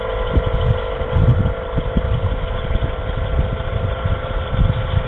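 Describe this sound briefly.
Radio-controlled scale BO 105 model helicopter built on T-Rex 600 mechanics, hovering low: a steady whine from the drive and rotors, with irregular low rumbles.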